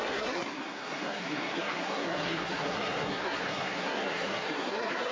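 Steady rush of a creek's flowing water, dropping abruptly to a quieter, even rush just under a second in.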